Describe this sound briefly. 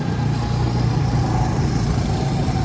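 Go-kart engine running steadily at speed, heard from the driver's seat: a continuous drone with a whine that wavers slightly in pitch as the kart takes the corners.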